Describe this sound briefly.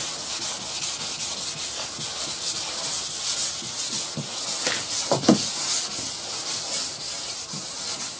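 Fine wet/dry sandpaper rubbed by hand over primer on a car body panel in back-and-forth strokes: a steady rasping scrape as the guide coat is sanded off.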